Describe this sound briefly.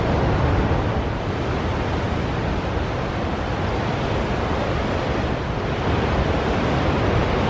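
Steady wash of ocean surf, swelling and easing gently as waves break, with wind rumbling on the microphone.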